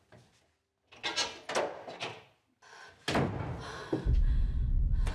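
A door being handled, with latch clicks and knocks, then a hard slam about three seconds in. A deep, loud low rumble sets in just after the slam and continues.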